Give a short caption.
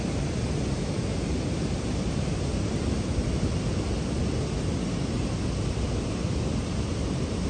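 Water discharging through open dam spillway gates and churning in the channel below: a loud, steady rush of noise with no break.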